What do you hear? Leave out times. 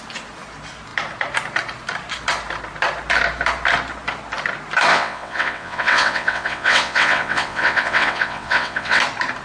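Small electric screwdriver backing screws out of a plastic toy car chassis: a faint motor hum under many irregular sharp clicks and ticks of the bit, screws and plastic.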